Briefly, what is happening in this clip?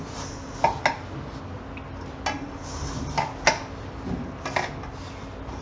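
A hand mixing grated bottle gourd, wheat flour and spices in a stainless steel bowl.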